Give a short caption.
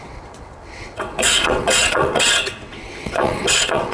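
Ratchet wrench clicking as it drives a long bolt into a tire-carrier bracket.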